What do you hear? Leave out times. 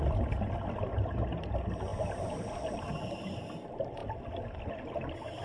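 Scuba regulator breathing underwater.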